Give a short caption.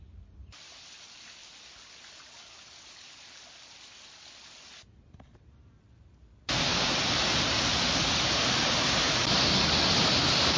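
Falling and flowing water heard in a string of short cuts: faint water noise that stops and starts abruptly.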